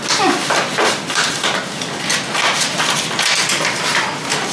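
Paper rustling and crackling as a greeting card and its envelope are handled, in a series of short scratchy sounds, the sharpest about three and a half seconds in.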